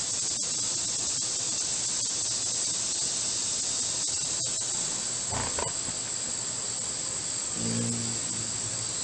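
Steady high-pitched drone of an insect chorus, with a brief low hum about seven and a half seconds in.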